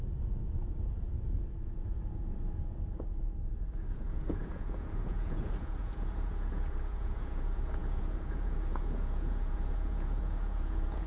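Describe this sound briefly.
Jeep Cherokee Trailhawk driving over a rough, rocky dirt road: a steady low rumble of engine and tyres.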